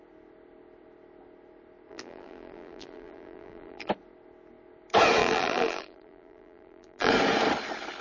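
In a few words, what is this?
power tool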